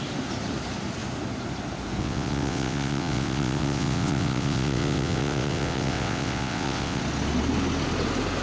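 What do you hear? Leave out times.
Diesel dump truck engines running as the trucks crawl through deep muddy floodwater, with water sloshing and churning around the wheels.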